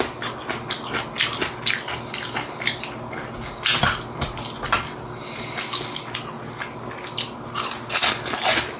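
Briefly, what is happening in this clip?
Close-miked eating of crispy fried chicken: crackly crunching bites and wet chewing.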